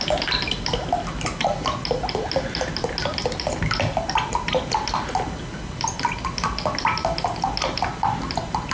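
MCT oil trickling and dripping from a plastic bottle into a glass measuring cup: a faint, irregular run of small drips and glugs, with a faint tone that rises in pitch over the last few seconds.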